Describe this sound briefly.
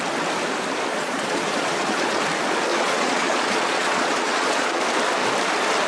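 A shallow river rushing steadily over rocks in riffles.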